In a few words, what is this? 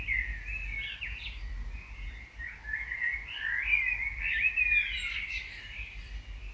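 songbird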